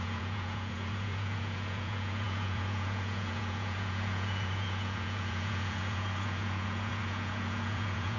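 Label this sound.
bulldozer engine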